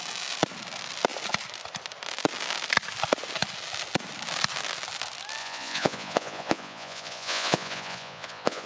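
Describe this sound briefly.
Fireworks display.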